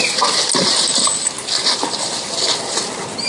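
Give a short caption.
A squirrel squealing in distress as dogs attack it.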